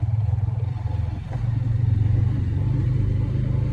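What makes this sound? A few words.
motorcycle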